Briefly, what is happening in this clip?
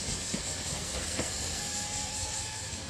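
Kagoshima City tram running away along its track: a steady rail rumble with a string of sharp wheel clacks on the rails.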